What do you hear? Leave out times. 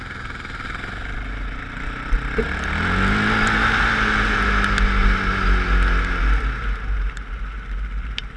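Off-road vehicle engine running while riding across sand, with wind buffeting the microphone throughout.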